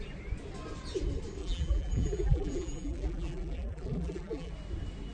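Domestic highflyer tumbler pigeons cooing over and over in low, throaty warbles, with a few high chirps from other birds. A low thud or two about one and a half seconds in is the loudest sound.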